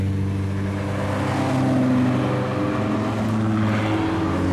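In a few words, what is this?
sports car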